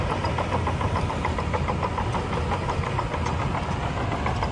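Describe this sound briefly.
Diesel engine of heavy earthmoving machinery running hard with a steady clatter.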